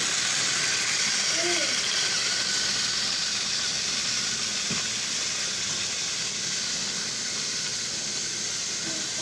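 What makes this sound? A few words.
toy train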